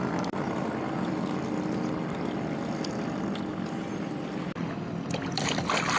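Sea water splashing as a hand is plunged into it beside a small canoe, starting about five seconds in. Before that there is a steady low hum with a few faint ticks of handling.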